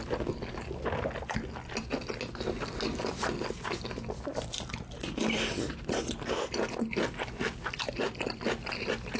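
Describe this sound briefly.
Close-miked eating of instant black-bean noodles: wet chewing and smacking mouth sounds, with several louder slurps and bites among them.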